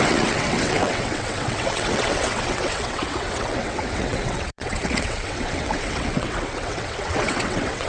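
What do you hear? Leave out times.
Sea waves washing against a rocky shore.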